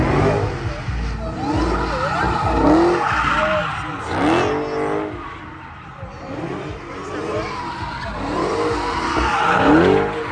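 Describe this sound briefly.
A Dodge Charger doing donuts.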